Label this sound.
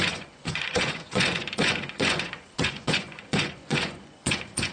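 wood knocking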